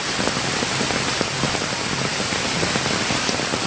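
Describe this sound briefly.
Steady rain falling on wet grass, leaves and puddled ground.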